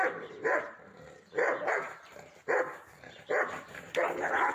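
Large dog barking fiercely on a leash, about seven loud barks, some in quick pairs, as it lunges at a stranger during attack training.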